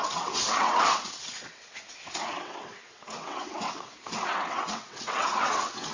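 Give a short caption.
Jack Russell terrier growling in rough play, tugging at a rope toy, in irregular loud surges that go on with hardly a pause.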